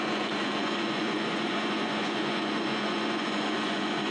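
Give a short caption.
Small fan motor of a Breville PolyScience handheld smoking gun running with a steady whir, blowing smoke through its hose into a cling-film-covered tray.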